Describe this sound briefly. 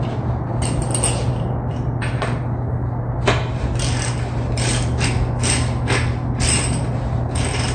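Clusters of small sharp clicks and clinks as bicycle bottom bracket parts and tools are handled and fitted at the frame.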